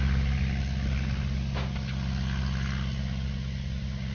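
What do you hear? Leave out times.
Kitfox STi light aircraft's engine and propeller running at a steady speed, fading as the plane moves away across the sand.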